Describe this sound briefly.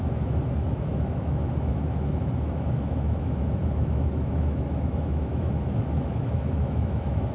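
Volvo 8500 articulated bus cruising at highway speed, heard from inside the passenger cabin: a steady low drone of engine and tyre noise.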